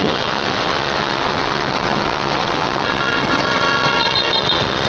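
Steady wind and traffic noise. A vehicle horn sounds for a few seconds after the middle, a steady tone with several pitches and a few short high pulses near the end.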